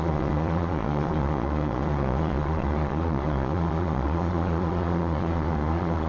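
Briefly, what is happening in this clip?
Steady cabin noise of a Boeing 737-700 climbing, heard inside the cabin: the CFM56-7B turbofan engines' low drone under a rush of airflow, with a faint steady high tone.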